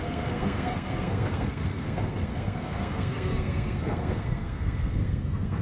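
Container freight wagons rolling past on steel wheels. The last wagon clears partway through, and the rumble of the train carries on as it moves away.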